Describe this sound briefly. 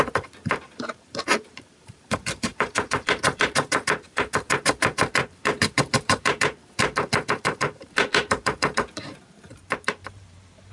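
Chef's knife slicing food on a cutting board.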